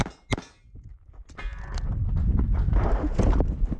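Three quick pistol shots from a CZ 75 SP-01 within the first second, ending a string of fire. From about one and a half seconds in, a loud low rumble of wind and handling noise builds up on the head-mounted camera as the shooter moves to the next position.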